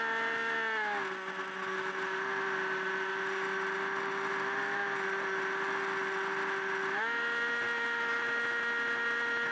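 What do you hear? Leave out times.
Electric motor and pusher propeller of a Multiplex EasyStar RC plane whining steadily in flight.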